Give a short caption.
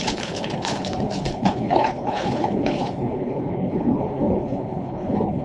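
Paper bag and plastic wrapping crinkling and rustling in repeated bursts as packaging is handled, over the steady low running rumble of the train heard from inside the carriage.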